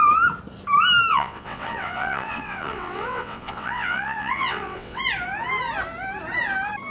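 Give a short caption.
Newborn puppies crying and squealing: a continuous run of short, high-pitched cries that rise and fall, several voices overlapping at times.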